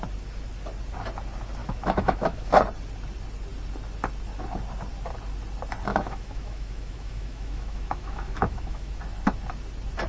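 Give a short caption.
Cardstock and paper being handled: rustling and small clicks and taps as paper pieces are bent and pressed into place.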